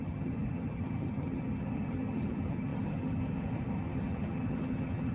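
John Deere 8RX 410 tracked tractor driving on a road at about 43 km/h, heard from inside the cab: steady engine and running-gear drone at about 1,580 rpm, with a low rumble under a constant hum.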